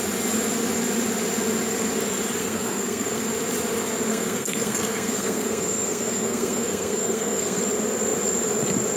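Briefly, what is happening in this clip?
Honeybees buzzing in a steady, dense hum from a strong colony in an open hive box, with a few faint clicks.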